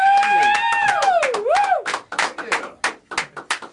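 A long high whoop of cheering, held and then dipping and rising again, followed by a few people clapping for about two seconds.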